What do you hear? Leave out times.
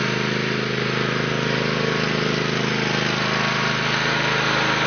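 Riding lawn mower engine running steadily at a constant speed.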